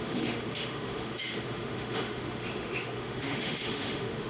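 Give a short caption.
Soft taps and thumps of hands striking each other and the chest while signing in American Sign Language: about five separate contacts.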